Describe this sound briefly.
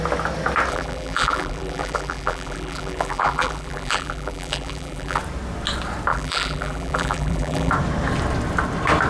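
Metal spoon stirring a thick, wet mixture of prawn paste, banana flower, grated coconut and mustard paste in a glass bowl, with irregular sharp clinks of the spoon against the glass.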